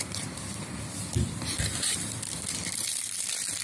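Crinkling and rustling of trading-card booster packs and cards being handled, with light clicks, growing louder about two seconds in.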